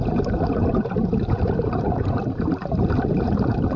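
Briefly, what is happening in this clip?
Scuba diver breathing through a regulator underwater.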